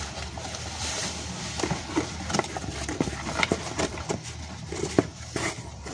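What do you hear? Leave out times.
A large cardboard box handled and lowered over a small tree, with scattered scrapes, taps and rustles of cardboard against leaves, over a steady low hum.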